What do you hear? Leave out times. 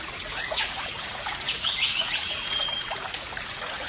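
Forest ambience: a steady trickle of running water.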